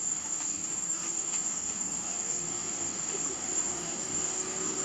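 Steady high-pitched insect chorus, a cricket-like trilling that holds one pitch, over a soft background hiss with a few faint clicks.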